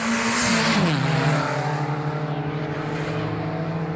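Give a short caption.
A street-racing car at high revs approaching and speeding past. Its engine tone climbs slightly as it nears.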